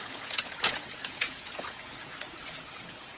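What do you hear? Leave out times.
Water splashing and trickling, with many short, sharp splashes at irregular intervals.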